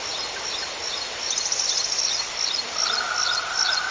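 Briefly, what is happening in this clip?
Wild birds singing.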